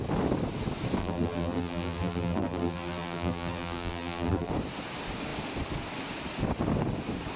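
Strong wind buffeting the microphone in uneven gusts, over the rush of a rough sea and a ship's churning wake.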